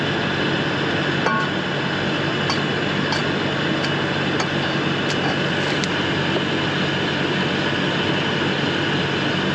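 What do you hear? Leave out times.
LS MT573 tractor's diesel engine running steadily beside its three-shank ripper.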